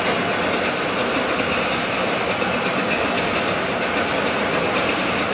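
Large twin tandem compound mill steam engine running, a steady, even mechanical noise with no single stroke standing out.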